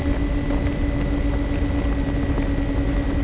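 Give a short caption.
Twin electric motors and propellers of a MyTwinDream FPV plane running at a steady cruise, heard through the onboard camera: a constant, unchanging propeller hum over a low wind rumble on the microphone.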